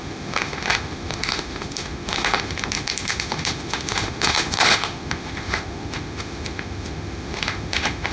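Thin plastic packaging around a bundle of nylon stockings crinkling and tearing as it is worked open by hand. It comes as an irregular run of sharp crackles, thickest and loudest about four and a half seconds in, then sparser.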